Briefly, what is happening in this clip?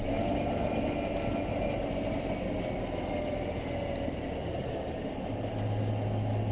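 Cat Challenger MT765C track tractor's diesel engine running steadily under heavy load, heard from inside the cab as it pulls a full grain cart up a hill.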